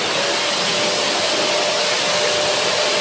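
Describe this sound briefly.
Vacuum cleaner switched on and running steadily, its motor whine rising briefly as it spins up, while the nozzle is worked over artificial turf.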